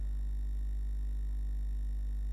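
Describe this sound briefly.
Steady low electrical hum with a ladder of fainter higher tones above it, unchanging throughout.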